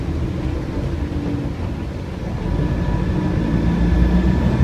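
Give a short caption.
Optare Versa single-deck bus heard from inside the cabin while under way.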